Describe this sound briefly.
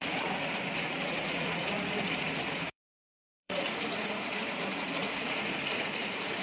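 Masala-and-yogurt gravy with fried aubergine slices bubbling and sizzling steadily in a pan. The sound cuts out abruptly to dead silence several times.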